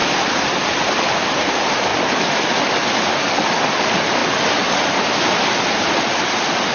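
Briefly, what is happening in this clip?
River rapids rushing: a steady, unbroken wash of churning whitewater.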